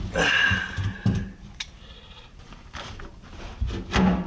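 Metal pliers and wrench knocking and scraping on a rusted garbage disposal's mounting ring as it is forced to turn. A sharp knock comes at the start, then a grating scrape of about a second, and a heavier knock with a short ring about four seconds in.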